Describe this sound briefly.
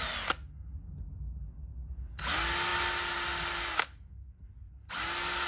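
Handheld electric drill with a small bit boring pilot holes in a maple guitar headstock for the truss rod cover screws.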